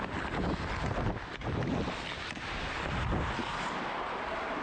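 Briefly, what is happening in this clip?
Hockey skates scraping and carving on the ice with wind rushing over a head-mounted camera's microphone, and a few sharp clicks of the stick blade handling the puck.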